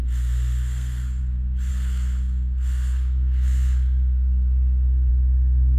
housing complex, mateckiego street - drilling
(binaural recording) excavator in operation as well as some drilling on the construction site. (roland r-07 + luhd PM-01 bins)
wielkopolskie, Polska